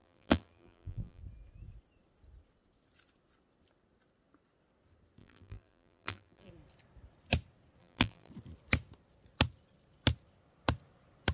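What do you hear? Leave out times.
Sharp chopping blows: three scattered strikes, a pause.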